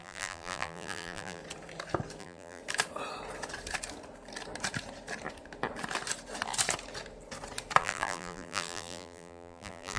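Adhesive tape being peeled and torn off a small paperboard box by hand, with irregular rustles and clicks as the box and its flaps are handled.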